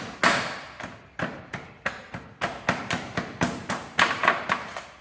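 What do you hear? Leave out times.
Dry clay being pounded in a metal tray with a small metal tool.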